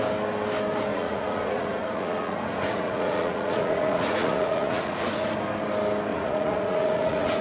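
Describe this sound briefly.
Echo leaf blower running at high speed, its air blast hissing as it blows grass and dirt off a stand-on mower.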